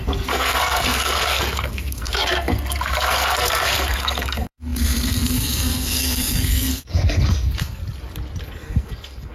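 Chicken-boiling broth being ladled from a steel vessel and poured from a steel bowl into clay pots, splashing and gurgling. The second pour carries a steady low tone as the pot fills. It ends with a few dull thumps and a click.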